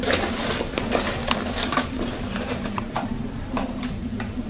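Hands rummaging in a canvas tote bag and handling a hairbrush in its plastic packaging: irregular rustling and crinkling with scattered light taps, over a steady low hum.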